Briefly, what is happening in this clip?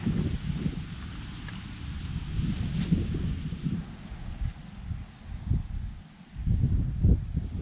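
Wind buffeting the microphone in uneven gusts.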